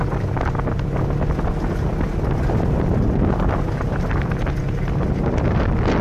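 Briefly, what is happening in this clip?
Side-by-side off-road vehicle's engine running steadily while it drives along a dirt track, with wind buffeting the microphone and scattered short knocks and rattles from the rough ground.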